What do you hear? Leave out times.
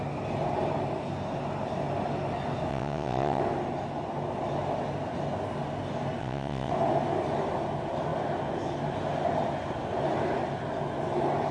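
Steady running noise of a BTS Skytrain heard from inside the car between stations: wheels and motors rumbling.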